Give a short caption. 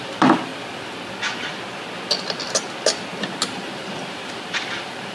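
Light clicks and taps of steering-wheel screws and metal parts being handled and fitted.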